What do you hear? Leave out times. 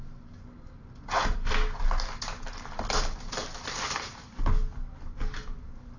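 Upper Deck Allure hockey card box being opened by hand: cardboard and wrapper tearing and rustling, with several sharp knocks as the box is handled. Later a card pack's wrapper crinkles and tears as it is opened.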